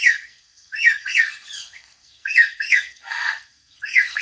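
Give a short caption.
Indian ringneck and Alexandrine parrots squawking and chattering.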